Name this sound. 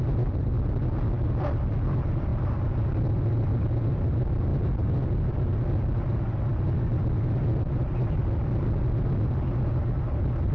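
rumble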